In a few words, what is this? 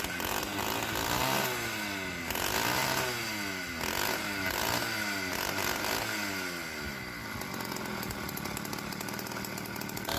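motorized bicycle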